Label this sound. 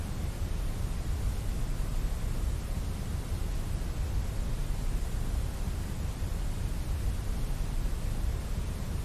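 white noise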